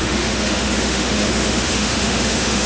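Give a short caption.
A Nissan Titan pickup truck approaching slowly on a wet road, its tyres hissing on the wet pavement.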